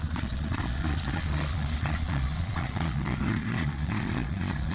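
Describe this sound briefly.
Quad (ATV) engines running, one revving up and down as it drives through a shallow river, with a rapid clatter of sharp clicks throughout.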